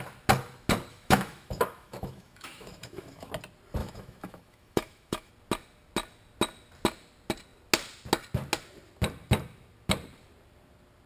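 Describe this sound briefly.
Hammer knocking repeatedly on a Mazda CX-7 turbocharger to break the turbine housing loose from the rest of the turbo.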